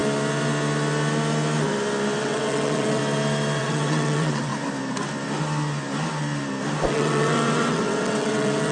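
Motorbike engine sound, running and revving, its pitch easing off and picking up again a few times.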